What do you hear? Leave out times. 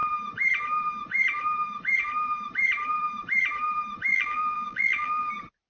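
Canary singing in the Moroccan flauta style.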